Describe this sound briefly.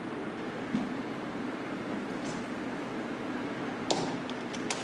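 An acoustic guitar's hard case being closed.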